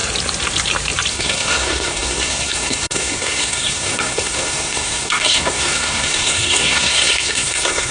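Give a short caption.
Meatballs and fish cakes deep-frying in a wok of hot oil, a steady sizzling hiss, with metal utensils clicking and scraping against the wok now and then.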